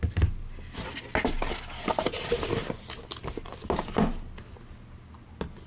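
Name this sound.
shrink wrap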